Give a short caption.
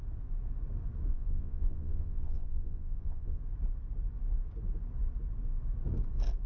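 Car driving on city streets: a steady low rumble of road and engine noise.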